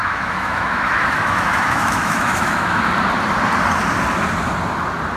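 A road vehicle passing by, its tyre and road noise swelling and then fading away.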